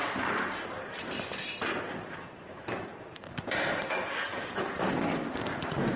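Irregular knocks, scrapes and clatter of hand work with tools and materials. The sharpest knocks come right at the start and about three and a half seconds in.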